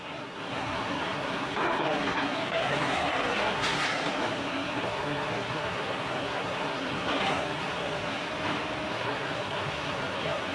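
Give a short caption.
Metal knocks and clatter of sheet pans and racks being handled in a Vulcan convection oven over a steady ventilation hum.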